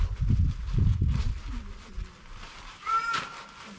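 A single short, high animal call about three seconds in. It follows low rumbling noise in the first second and a half.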